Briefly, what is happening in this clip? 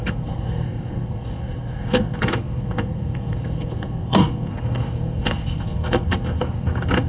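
Scattered small clicks and a few sharp knocks as an RV waste gate valve of hard plastic is handled and worked on by hand, over a steady low hum.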